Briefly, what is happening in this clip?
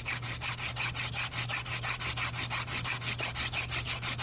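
Horseweed spindle spun between the palms on a palm-branch fireboard in a hand drill: a dry, fast, rhythmic rubbing of wood on wood as the spindle grinds out hot dust toward an ember.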